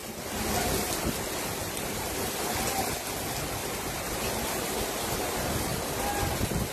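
Heavy rain falling and floodwater rushing along a street, a steady even rushing noise that grows louder about half a second in.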